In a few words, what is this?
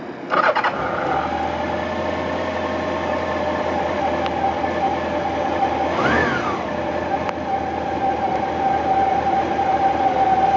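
motorcycle engine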